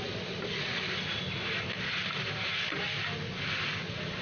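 Sabudana thalipeeth sizzling in ghee in a hot pan, a steady crackle, with a couple of short clicks about two and three seconds in.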